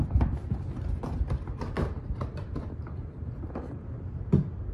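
A cat jumping onto and moving about on a hollow cardboard scratcher box: irregular taps and knocks of its paws on the cardboard, thickest in the first couple of seconds, with one louder thump near the end.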